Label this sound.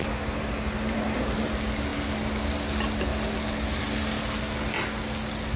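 frying sausages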